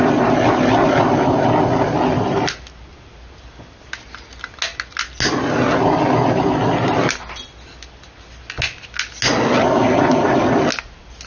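Handheld torch running in three steady spells of flame noise, each cutting off sharply: a long one ending about two and a half seconds in, then two shorter ones later on. Sharp clicks come in the gaps between. The flame is being passed over wet acrylic pouring paint to bring up cells.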